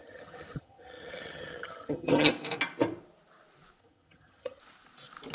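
Light metal clinks and knocks from a moped's steering-head parts being handled: loose steel bearing balls in greased cups and the fork stem against the frame, loudest about two to three seconds in.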